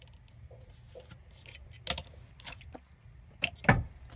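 Light clicks and taps of a small die-cast toy truck being handled and moved on a tabletop display, with a louder knock about four seconds in.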